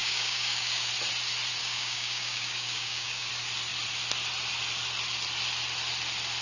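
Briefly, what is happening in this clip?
Chopped chicken sisig sizzling steadily in a frying pan, with an occasional sharp pop of spattering fat.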